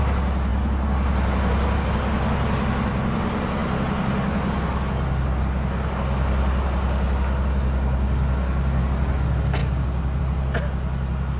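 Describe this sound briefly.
Road traffic on a steep hill: a steady diesel engine drone.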